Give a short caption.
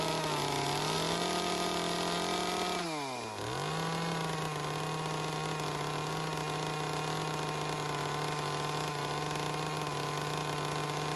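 A chainsaw runs continuously while cutting into a wooden carving.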